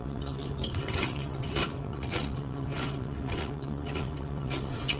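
Biting and chewing Flamin' Hot Lemon Doritos tortilla chips: a quiet run of small, crisp crunches, several a second and irregular, over a steady low hum.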